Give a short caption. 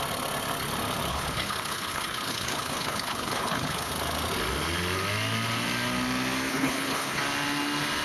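1958 Mercury Mk28 two-stroke outboard motor running at idle.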